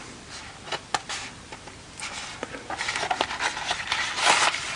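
Cardboard sleeve and paper inserts being handled: a few light taps, then soft uneven rustling and scraping as the card is opened and its contents slid out.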